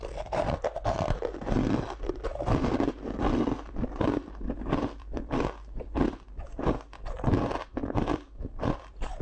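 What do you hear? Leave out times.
Close, crisp crunching and chewing of frozen ice balls coated in green powder, bitten and chewed in quick, continuous crunches.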